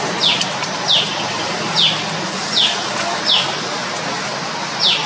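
A bird calling over and over: about seven short, high chirps that each fall in pitch, roughly one every second, with a pause of a second and a half in the middle, over a steady background hiss.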